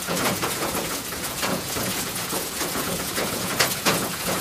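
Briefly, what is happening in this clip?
Rain falling on a roof: a faint, steady patter with irregular sharper ticks of single drops striking.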